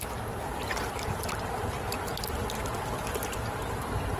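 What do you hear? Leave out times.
Creek water rushing steadily over a shallow rapid, with scattered short splashes and clicks from live fish flapping in a hoop net held in the water.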